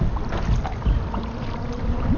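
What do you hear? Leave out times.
Kayak paddling: the paddle blades dipping and water dripping and splashing in quick irregular ticks over the moving water.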